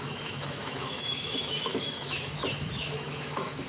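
Wooden spatula stirring dried fruit boiling in sugar syrup in an aluminium pot, with light scattered knocks of the spatula against the pot over a steady low hum. A few short high chirps come about two and a half seconds in.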